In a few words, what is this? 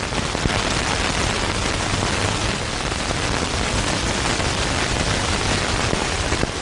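noise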